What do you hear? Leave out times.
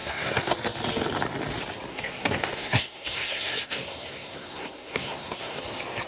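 Vacuum cleaner running with its crevice tool worked over carpet, a steady hiss of suction broken by short clicks and rattles as sequins and confetti are drawn in.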